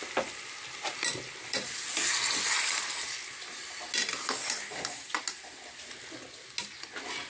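Chicken and onion sizzling in a pot as a little water is dripped in and a metal spoon turns the pieces, knocking and scraping against the pot several times. The water goes onto the browned bits starting to stick to the bottom, keeping them from burning while the chicken browns.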